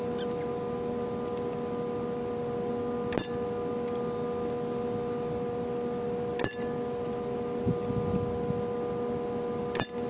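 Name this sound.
click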